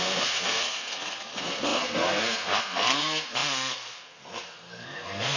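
Enduro motorcycle engine revving hard under throttle, its pitch climbing and dropping several times as the bike takes a jump and accelerates along the dirt track.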